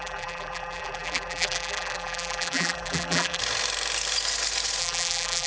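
A steady mechanical running sound with a rattling edge under constant hiss, with a couple of faint low sweeps about two and a half seconds in.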